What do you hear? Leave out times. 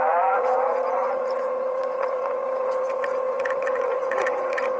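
Laptop keyboard typing: scattered soft key clicks over a steady hum.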